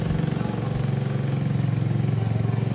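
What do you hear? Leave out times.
An engine running steadily.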